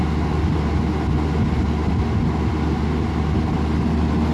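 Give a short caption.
Vintage Hoover 20-inch box fan with an old McMillan motor running on high speed: a steady rush of moving air over a low motor hum.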